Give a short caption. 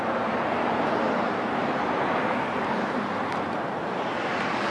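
Road traffic passing: two broad swells of tyre and engine noise without a clear engine note.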